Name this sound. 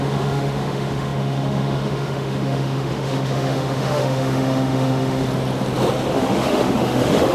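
yacht engine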